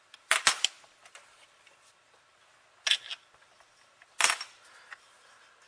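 Four sharp metallic snaps, two in quick succession about half a second in, one about three seconds in and a loud one about four and a half seconds in: the spring-loaded brushes of a 1948 Chevrolet Delco-Remy starter motor being released and snapping down onto the armature's commutator during reassembly.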